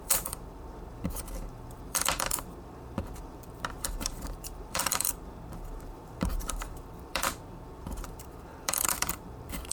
Sound effects > Objects / House appliances
WOODImpt-Blue Snowball Microphone, CU Sticks, Popsicle, Drop Nicholas Judy TDC
Popsicle sticks dropping.
Blue-brand, Blue-Snowball, drop, foley, popsicle, stick